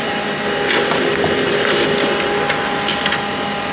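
HP LaserJet M139we laser printer printing and feeding out its welcome page: a steady motor whir with scattered sharp clicks from the paper mechanism.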